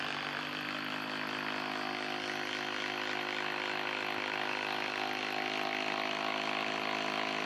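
Hilti SID 4-A22 cordless impact driver hammering without a break as it drives an 8-inch TimberLOK screw down into a wood log, a steady whine under rapid impacts.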